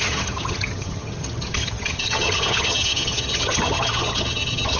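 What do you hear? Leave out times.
Water splashing and sloshing as people wade through a shallow stream, with scattered small clicks and knocks.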